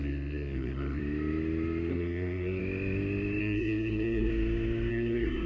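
Kawasaki motorcycle engine pulling away, its pitch dipping briefly about a second in and then climbing slowly and steadily as the bike gathers speed.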